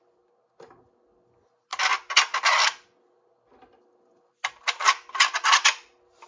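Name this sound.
plastic parts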